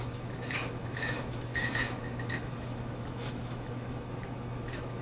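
A few light glassy clinks and taps as a glass mug with a straw is handled and picked up to drink, over a steady low hum.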